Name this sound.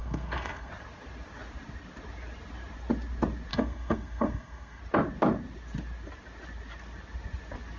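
hammer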